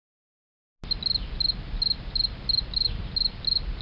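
Crickets chirping faintly, short high chirps repeating about three times a second over a soft hiss, starting about a second in after silence.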